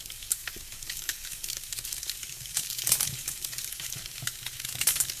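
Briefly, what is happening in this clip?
Wood fire burning in a fireplace: logs crackling steadily with frequent sharp snaps over a soft hiss.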